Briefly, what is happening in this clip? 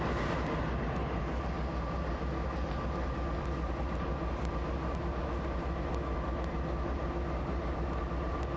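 GE C44AC (AC4400CW) diesel-electric locomotive running steadily under load.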